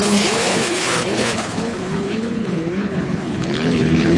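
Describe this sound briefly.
Several motocross dirt bikes running on a dirt track, their engines revving up and down as riders throttle on and off through the jumps and turns, with more than one engine heard at once.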